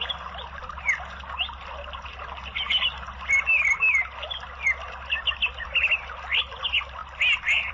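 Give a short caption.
Orange-headed thrush twittering in quick runs of short, high chirps, over a steady rush of flowing water.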